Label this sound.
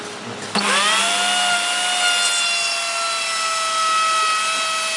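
power tool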